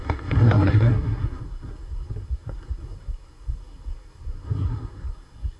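Rumbling, rustling handling noise with a few knocks as an action camera on a kayak is moved and repositioned, loudest in the first second and a half, with a smaller burst near the end.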